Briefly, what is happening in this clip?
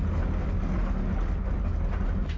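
Skid steer engine running steadily at idle.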